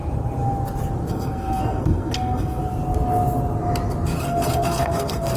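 Pencil scratching along a metal square as a cut line is marked on a wooden board, with a sharp knock about one and a half seconds in and a smaller one just after. A faint steady hum, slowly sinking in pitch, runs underneath.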